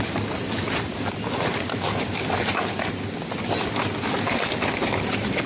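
Fresh palm fronds rustling and crackling as hands fold and press them over the chicken, with many short, sharp crackles.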